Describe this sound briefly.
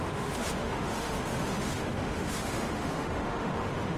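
Steady rushing background noise of a busy open-air market.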